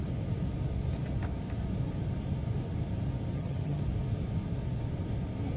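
Steady low rumbling background noise, with a couple of faint clicks about a second in.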